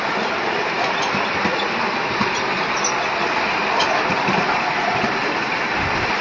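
A 7.25-inch gauge miniature steam train running along its track, heard from a passenger car: a steady rushing noise with a few faint clicks.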